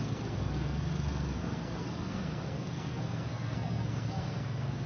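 Street traffic ambience: a steady rumble of road traffic with a low engine hum.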